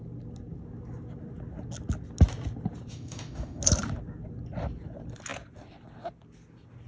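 A dog crunching and chewing on something hard: a few irregular sharp crunches, the loudest about three and a half seconds in, over a faint steady hum.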